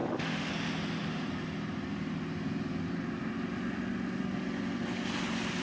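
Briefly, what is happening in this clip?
Diesel engine of an AAV-7 amphibious assault vehicle running steadily with a low, even hum as the vehicle drives out of the surf, over a hiss of water and wind.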